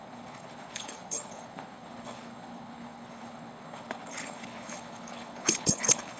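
Excited Dalmatian giving short, high-pitched yelps and whimpers while playing, a couple about half a second in and a quicker cluster about five and a half seconds in.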